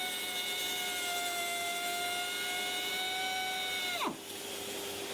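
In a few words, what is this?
sander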